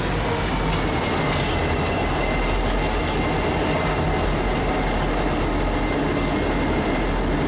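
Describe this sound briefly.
Norfolk Southern SD40E helper locomotives passing as a light-engine consist, their diesel engines running with a steady rumble.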